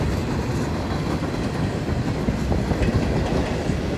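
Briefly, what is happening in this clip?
Freight train of empty open hopper (rock) cars rolling steadily past, a continuous rumble of steel wheels on rail with a few sharp clanks.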